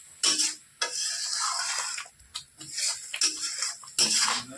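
Metal spoon stirring in a cooking pan, scraping and clinking sharply against the pan several times at irregular intervals.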